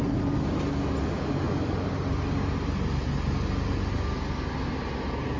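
City transit bus engine running with a steady low rumble, easing slightly in loudness toward the end.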